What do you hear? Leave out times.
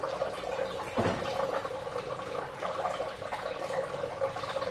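Kitchen knife cutting chunks off a fresh cucumber held in the hand.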